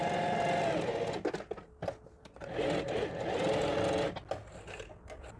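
Singer Facilita Pro 4411 domestic sewing machine running a straight stitch, in two spells of about a second and a half each with a short pause between, then stopping with a few light clicks.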